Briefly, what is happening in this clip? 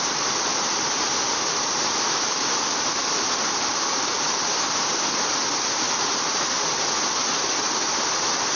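Steady outdoor background noise: an even hiss with no separate events.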